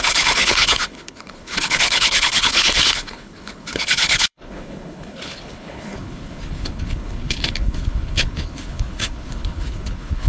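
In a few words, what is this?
hand drill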